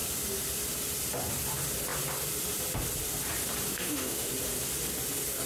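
Pool balls and cue knocking on a sinuca table during a shot: a sharp knock about two and a half seconds in, then lighter clicks about a second later, over a steady background hiss.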